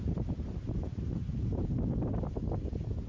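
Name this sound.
wind noise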